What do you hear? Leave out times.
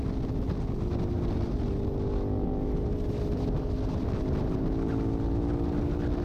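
A vehicle engine droning steadily at freeway cruising speed, its pitch wavering a little, over heavy wind rumble on the microphone.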